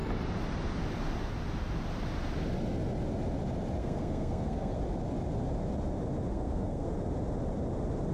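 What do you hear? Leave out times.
Kern River running high and fast through whitewater rapids, a steady rushing of water, with wind on the microphone.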